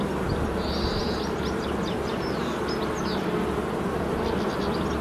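Honeybee colony buzzing from an open hive during inspection: a steady, many-voiced hum. A light knock sounds just after the start.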